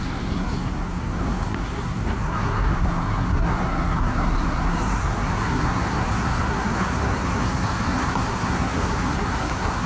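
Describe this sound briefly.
Steady rain hiss over a low rumble, with short high bird chirps now and then.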